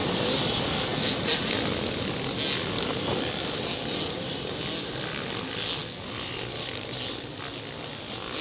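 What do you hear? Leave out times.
A pack of motocross dirt bikes racing, their engines blending into a dense mixed drone that slowly fades as they pull away.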